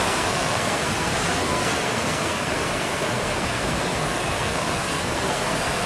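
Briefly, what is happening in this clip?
Ocean surf breaking along the shore: a steady, unbroken rush of waves.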